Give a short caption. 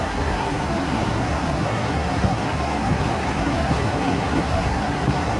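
Slow-moving grain train of covered hopper cars rolling along the track, a steady rumble with a constant hum, heard from inside a car.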